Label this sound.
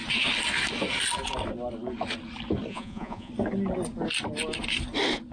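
fishing reel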